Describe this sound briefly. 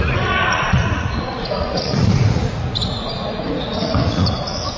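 A basketball bouncing on a hardwood court in scattered thuds, with short sneaker squeaks and players' voices in the background.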